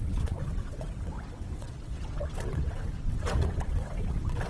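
Wind rumbling on the microphone over light chop lapping at a small boat, with a few faint knocks and splashes.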